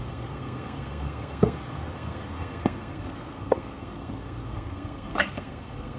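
Four short, sharp knocks and clicks as tractor brake parts are handled, spaced about a second apart, the loudest a little before the end, over a steady low background noise.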